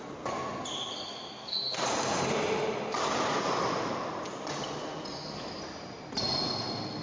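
A doubles badminton rally on an indoor court: racket hits on the shuttlecock and shoes squeaking on the court floor, with short high squeaks now and then.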